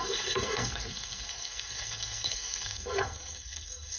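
Browned bacon lardons sizzling in hot oil, with a metal slotted spoon scraping and clinking against the pan as the bacon is scooped out; the sharpest clink comes just after the start.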